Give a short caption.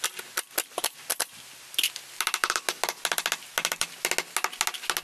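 Pneumatic coil nail gun driving nails into wooden battens: a few single shots.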